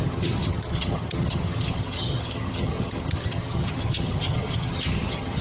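Irregular sharp clicks and light scrapes of a kitchen knife working fish on a wooden chopping block, over a steady low hum.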